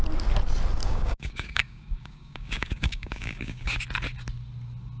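A loud low outdoor rumble that cuts off abruptly about a second in, followed by quiet rustling and scratching from a handheld camera being moved, over a faint steady low hum.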